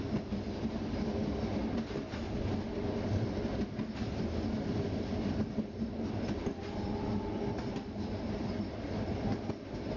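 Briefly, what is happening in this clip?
Passenger train running along the track: a steady rumble of wheels on rail, with clacks as the wheels pass over rail joints.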